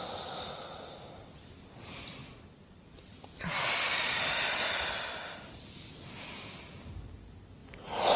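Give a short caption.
A woman's slow, deep breathing, each inhale and exhale paced to a seated forward-and-back spinal stretch.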